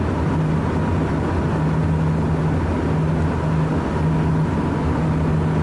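Cessna Citation M2 cockpit noise in flight: the steady hum of its twin turbofan engines and the airflow. A low hum in it cuts out briefly about once a second.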